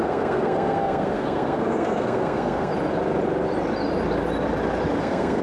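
Ffestiniog Railway narrow-gauge steam locomotive hauling a train of coaches, heard from a distance as a steady running noise.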